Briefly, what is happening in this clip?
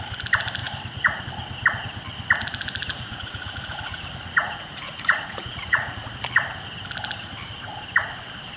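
A night animal calling.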